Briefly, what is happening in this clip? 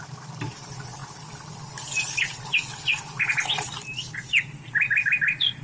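A bird singing a short phrase of sharp chirps ending in a quick trill.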